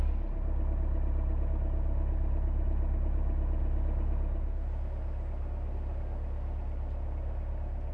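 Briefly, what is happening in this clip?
Narrowboat's diesel engine running steadily at cruising speed, a low, even drone.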